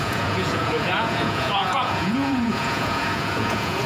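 Water sloshing and splashing in a basin as a duck carcass is worked by hand, over a steady rushing noise, with a voice talking briefly in the middle.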